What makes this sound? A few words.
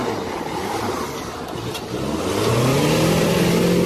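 4x4 engine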